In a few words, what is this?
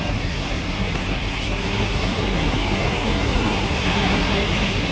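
surf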